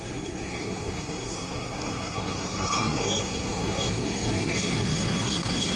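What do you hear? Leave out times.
UD truck's diesel engine running amid a steady rushing noise that grows louder.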